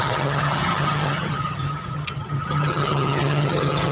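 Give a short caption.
Road traffic: vehicles passing one after another.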